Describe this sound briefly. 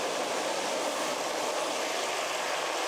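Breadfruit chips deep-frying in hot oil.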